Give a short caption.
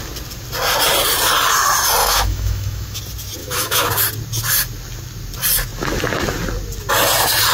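A felt-tip marker drawing on paper.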